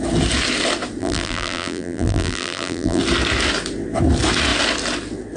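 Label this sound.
cabbage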